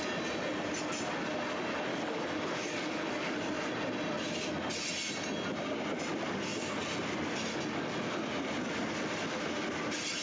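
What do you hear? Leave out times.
Freight train's grain hopper cars rolling past, a steady loud rush of steel wheels on rail with repeated clacks over rail joints and a steady wheel squeal running underneath.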